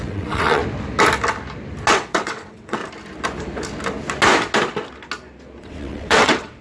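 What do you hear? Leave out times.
Keurig coffee maker being smashed with a sledgehammer: many hard blows at uneven intervals, with the plastic housing cracking and breaking apart.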